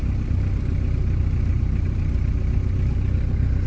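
Vehicle engine and tyre rumble heard from inside the cab while driving across dry, flat ground: a steady low rumble with no change in pace.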